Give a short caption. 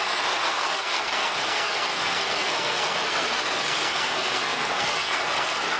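Mine-train roller coaster cars running along the track, a steady loud rattling rush of wheels and cars.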